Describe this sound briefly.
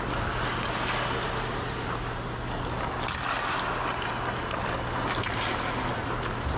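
Ice skate blades gliding and scraping on rink ice, with a steady low hum underneath.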